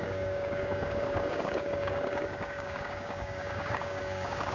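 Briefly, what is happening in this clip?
Small speedboat's outboard motor running steadily at cruising speed, a constant engine drone over the rush of water and wind on the microphone.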